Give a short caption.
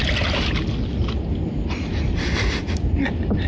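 Steady low wind rumble on the microphone aboard a small open wooden canoe, with scattered light clicks and knocks.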